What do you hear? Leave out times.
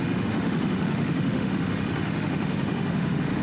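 CH-47 Chinook tandem-rotor helicopters flying with underslung loads.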